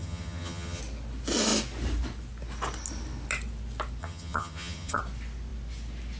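A short breath through the nose about one and a half seconds in, then a few light clicks and taps of makeup tools and a compact being handled.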